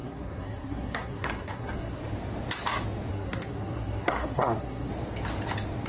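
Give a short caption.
Scattered sharp metallic clicks and clinks of a small hand tool and fittings against the metal parts of a DeWalt DCS361 sliding miter saw as its screws are adjusted.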